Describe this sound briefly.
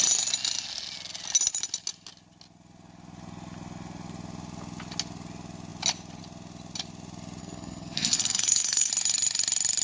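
Electric jackhammer pounding its chisel into rocky ground in runs.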